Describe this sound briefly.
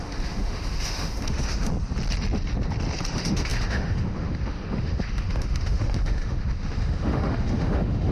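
Loud wind buffeting the camera microphone of a mountain bike riding fast down a dirt trail, over the rumble of the tyres and rattling clicks from the bike.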